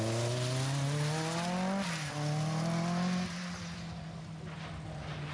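Peugeot 205 rally car accelerating hard out of a hairpin: engine revs climb, drop with a quick upshift about one and a half seconds in, climb again, then the driver lifts off shortly before halfway and the engine sound falls away quieter as the car moves off.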